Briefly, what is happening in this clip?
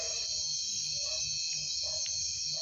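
Steady chorus of night insects such as crickets, a continuous high-pitched trilling that holds unbroken throughout.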